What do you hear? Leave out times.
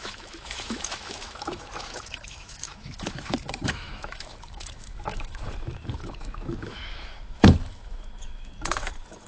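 A hooked jack crevalle splashing beside a plastic fishing kayak as it is landed, with scattered knocks and clatter of handling and gear against the hull.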